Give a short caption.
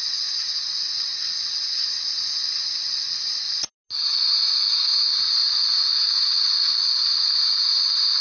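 Steady white-noise hiss, brightest in the high treble.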